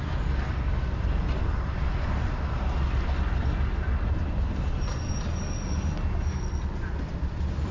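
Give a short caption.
DAF XF 480 truck's six-cylinder diesel engine running at low speed, heard from inside the cab as the truck rolls slowly, a deep rumble that swells and eases.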